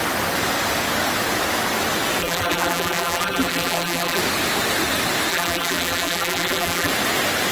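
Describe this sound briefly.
Small waterfall: water rushing and splashing steadily down a sloping rock slab, a constant even roar of white water.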